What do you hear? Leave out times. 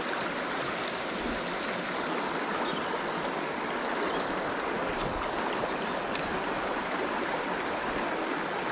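River water rushing over a shallow rocky riffle, a steady even rush of broken water.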